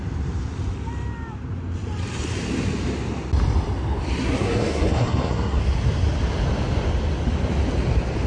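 Small Gulf of Mexico waves washing along the sandy shore, with wind noise on the microphone that grows heavier from about three and a half seconds in. A bird calls a few times near the start.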